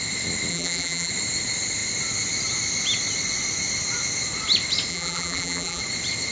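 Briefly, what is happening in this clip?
Steady high-pitched insect chorus.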